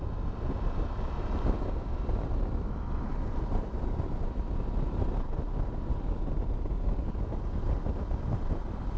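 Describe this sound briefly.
Steady wind rush buffeting the microphone over the running engine of a Yamaha Super Ténéré adventure motorcycle at road speed.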